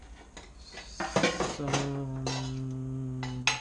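Stainless-steel kitchenware being handled: a few light clinks, then a loud clank and a steady metallic ring lasting about two seconds, stopped short by another clank near the end. It is the steel spice box (masala dabba) and its lid being opened and set on the counter.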